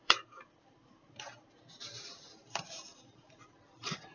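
A spice bottle being opened and shaken: a sharp click just after the start, then a few quiet taps and short rustling shakes as jalapeno powder is sprinkled into a jar.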